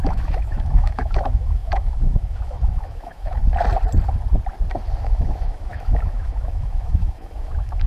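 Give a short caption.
Wind buffeting the boat-mounted microphone as a steady low rumble, with choppy water slapping and splashing against the hull of a bass boat and scattered short clicks and knocks as a pike is brought alongside and landed by hand.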